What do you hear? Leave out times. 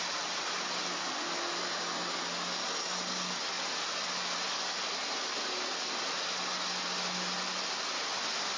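Hornby OO gauge Class 91 model locomotive running at steady speed: the buzz of its electric motor and its wheels running on the rails as it pulls a heavy load of nine Mark 4 coaches and a DVT.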